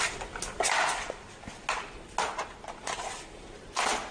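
Toy gun clicking: about four sharp clicks and snaps, irregularly spaced, some with a brief ring after them.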